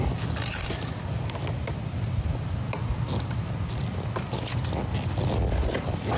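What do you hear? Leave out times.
Plastic drone propellers being handled and fitted by hand onto a DJI Matrice 4T's motors: a scattered series of sharp clicks and scrapes, over a low rumble of wind on the microphone.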